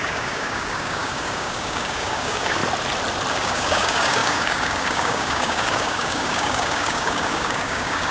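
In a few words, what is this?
stream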